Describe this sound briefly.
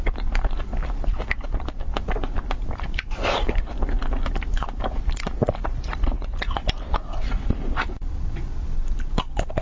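Close-miked biting and chewing of frozen ice cream bars: many crisp, crunching bites in quick succession, mixed with chewing.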